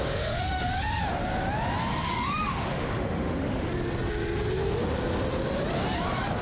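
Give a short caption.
FPV freestyle quadcopter's brushless motors and propellers whining, the pitch climbing and falling with the throttle as it flies.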